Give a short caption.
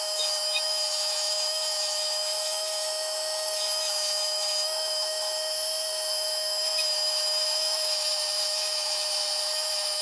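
Dremel rotary tool spinning a Kutzall carbide burr against a small wooden rose part, a steady high whine mixed with the rasp of the burr cutting wood.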